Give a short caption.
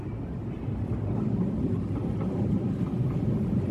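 LRT Line 1 light rail train coming into the station.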